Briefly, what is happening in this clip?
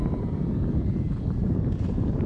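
Wind rumbling on the microphone, with the electric motor and propeller of a radio-controlled E-flite Apprentice trainer plane whining faintly in flight.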